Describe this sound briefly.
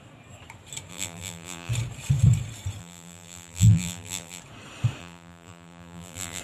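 Folded paper strips rattling and rustling in a small ceramic bowl shaken between cupped hands, with a few dull knocks of the bowl against a wooden table.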